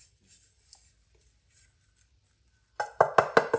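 A small bowl knocked against the rim of a glass mixing bowl to shake out the last of a dry spice mix: a quick run of about six clinking knocks starting about two and a half seconds in.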